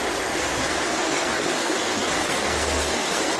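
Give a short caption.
Steady rush of a shallow river running over a stony bed, with light rain falling on the water.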